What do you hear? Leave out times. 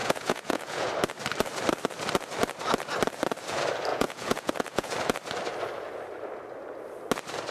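Fireworks barrage.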